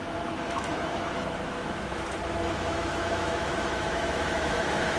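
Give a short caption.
A red DB electric locomotive passing through the station on the far track.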